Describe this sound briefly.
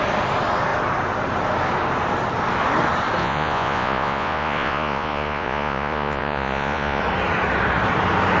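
Road and wind noise heard from inside a moving car.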